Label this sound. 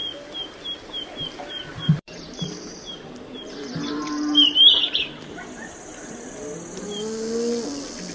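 bird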